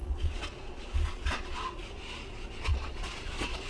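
A metal spoon knocking and scraping in a saucepan as thick chili is dished into a bowl, with several sharp clinks and some dull thumps.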